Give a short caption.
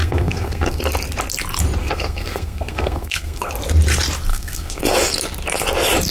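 Close-miked eating of sauced Korean fried chicken drumsticks: crunchy bites into the coated skin and steady wet chewing.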